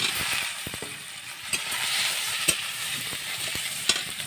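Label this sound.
frying food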